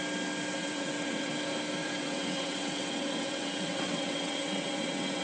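Spindle of a Southwestern Industries FHM7 CNC bed mill running at about 3,000 RPM, a steady whine of several tones over a hiss.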